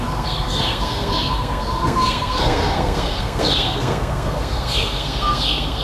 Berlin Bürknerstr., backyard window - flute excercises
someone excercises flute. warm spring evening.
7 June 2010, 19:30